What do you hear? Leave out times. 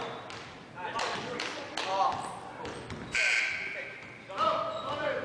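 A basketball bouncing on a hardwood gym court, repeated sharp bounces, amid players' indistinct shouts, all echoing in a large hall.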